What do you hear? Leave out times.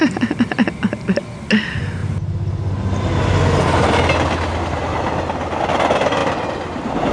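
Double-deck passenger train rolling past.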